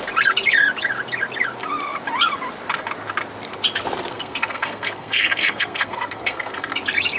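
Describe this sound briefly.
A flock of budgerigars chattering.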